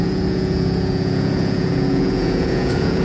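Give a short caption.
Electric motor and gear drive of a stainless steel double-cone coffee powder mixer running as the drum turns: a steady mechanical hum with a thin high whine over it.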